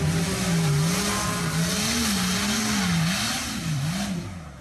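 An off-road 4x4's engine revving up and down again and again, about once a second, under heavy throttle, with a loud rushing noise over it that fades near the end.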